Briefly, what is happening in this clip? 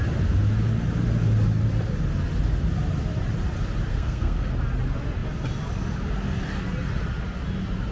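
Busy city street ambience: a steady rumble of road traffic passing close by, with passers-by talking.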